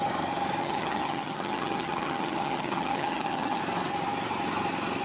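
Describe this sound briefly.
Small single-cylinder air-cooled petrol engine of a walk-behind power tiller running steadily under load as its rotary tines churn thick wet clay mud.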